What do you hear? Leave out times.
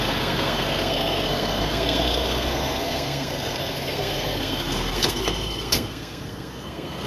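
Heavy diesel engines of a Caterpillar 980C wheel loader and nearby dump trucks running steadily under work.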